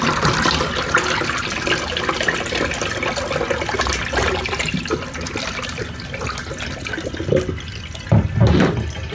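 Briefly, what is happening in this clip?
1970s Concord/Cadette toilet flushing.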